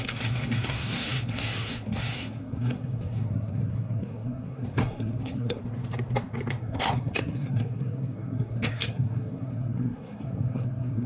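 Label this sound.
frying pan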